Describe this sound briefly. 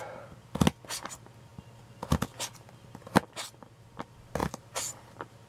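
Kitchen knife slicing raw carrot slowly on a thin plastic cutting sheet.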